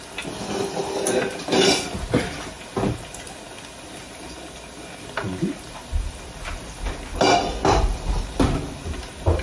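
Metal kitchenware, a spoon and a stainless steel pot, clinking and knocking in scattered separate knocks. The loudest pair comes about seven to seven and a half seconds in.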